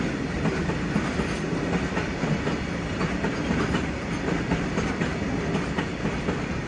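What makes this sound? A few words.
freight train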